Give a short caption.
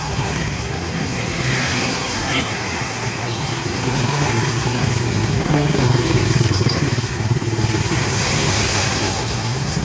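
Street traffic of small motorcycles and scooters passing one after another, their engines swelling and fading as each goes by, with people talking in the background.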